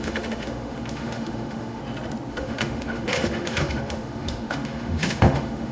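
A ramrod sliding and clicking inside a Sharps rifle barrel as it is run down to push a seated bullet back out of the chamber, with a few sharper knocks in the second half.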